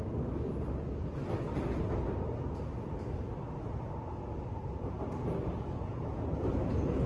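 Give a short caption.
Inside a Kawasaki Nippon Sharyo C751B MRT car running along the line: a steady rumble with a few held tones.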